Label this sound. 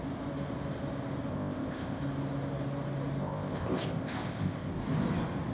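machinery hum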